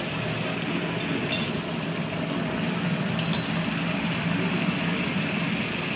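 A metal spatula knocking and scraping against an aluminium kadai as mutton pieces are stirred, three sharp clinks with the loudest about one and a half seconds in, over the steady noise of the meat frying on a gas stove.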